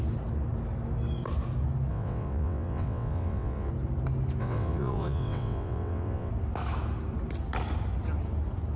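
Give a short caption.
Pickleball paddles striking the hollow plastic ball in rallies.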